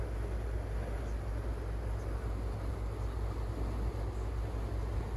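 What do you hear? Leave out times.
Steady low rumble of a passenger boat's engine under way, with a haze of water and wind noise over it.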